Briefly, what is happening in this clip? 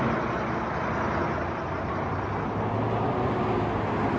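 A road vehicle driving, with steady engine and road noise.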